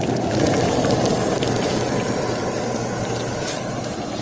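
Chicken lollipops deep-frying in mustard oil in an open pan during their first fry: a steady sizzle with fine crackles.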